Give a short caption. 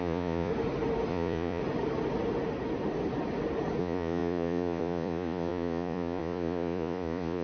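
New York City subway train running through the underground station on the far track without stopping.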